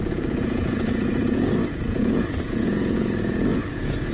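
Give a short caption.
Yamaha YZ250X 250cc two-stroke dirt bike engine revving up and down under throttle as it is ridden along a trail.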